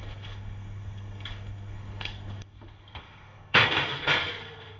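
Metal tongs clicking lightly on a wire-mesh sieve over a steady low hum, which cuts off about two and a half seconds in. About a second later a ceramic baking dish scrapes and clatters onto an oven's wire rack, the loudest sound, for under a second.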